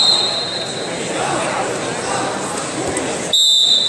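Two short, shrill blasts of a referee's whistle, one right at the start and a louder one about three and a half seconds in, over the chatter of a sports hall.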